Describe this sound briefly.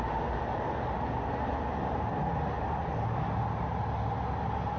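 Metro train running between stations, heard from inside the carriage.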